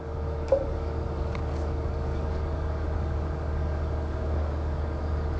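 Steady low hum of a cargo ship's machinery, heard in a store room below deck, with a sharp click about half a second in.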